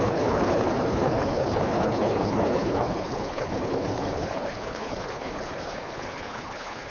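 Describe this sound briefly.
Steady rain falling during a thunderstorm.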